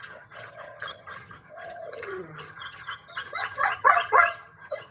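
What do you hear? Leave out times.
A dog eating from a stainless steel bowl, with a run of small crunches and clinks.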